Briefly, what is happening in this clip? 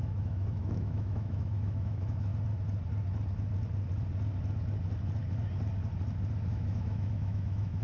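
Motorcycle engine running steadily at low speed with an even low hum, heard close up from the bike that is being ridden.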